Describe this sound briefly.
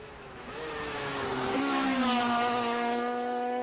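Rally cars at full throttle, the first a Honda Civic, their engines revving hard and dropping through gear changes as they come past one after another. The sound breaks off abruptly between cars.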